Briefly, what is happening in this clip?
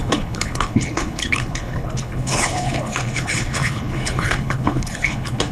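Biting and chewing frozen basil-seed ice: a rapid, irregular series of sharp crunches as the ice cracks between the teeth.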